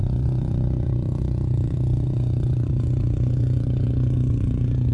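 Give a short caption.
An engine running steadily at idle: a constant low hum that holds the same pitch and level throughout.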